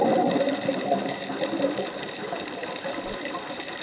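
Underwater sound picked up by a camera in a dive housing: a steady wash of sea noise, with the bubbling of a scuba diver's exhaled breath trailing off over the first two seconds.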